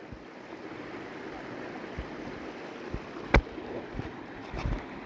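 Shallow creek running over a flat shale bed: a steady wash of flowing water, with a few scattered clicks and one sharper click a little past halfway.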